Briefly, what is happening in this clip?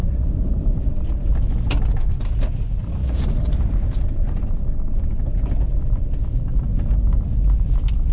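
A Subaru car, heard from inside the cabin, ploughing through deep snow: a steady low rumble from the engine and tyres, with many scattered knocks and thumps as the car jolts along.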